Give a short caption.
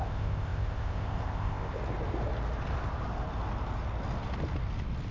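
Steady wind noise buffeting the microphone of a GoPro mounted low on a moving bicycle, mixed with the rumble of the tyres on the path.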